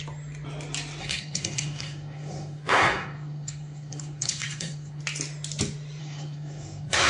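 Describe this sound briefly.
Eggs cracked against the rim of a mixing bowl.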